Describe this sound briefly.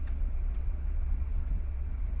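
Steady low hum of background noise on the recording, with a few faint clicks.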